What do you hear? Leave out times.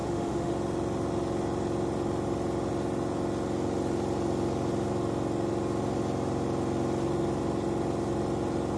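LG AiDD F4WV309S4E direct-drive front-loading washing machine running a rinse stage with water in the drum, giving a steady mechanical hum that holds one pitch throughout.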